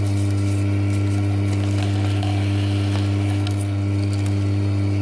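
Electric tobacco shredder running with a steady motor hum while it cuts chopped tobacco leaf, with a few faint ticks from the leaf going through the blades.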